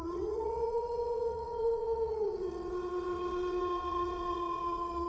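A single long howl that glides up at the start, holds one pitch, then drops to a lower note about halfway through and holds it.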